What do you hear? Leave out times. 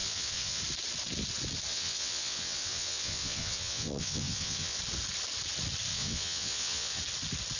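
A thin waterfall dropping as a spray of drops off an overhanging rock ledge and spattering onto the boulders below: a steady rain-like hiss. Irregular low thumps run under it.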